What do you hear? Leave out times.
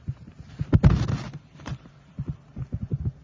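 Irregular low thumps and rumble on the microphone.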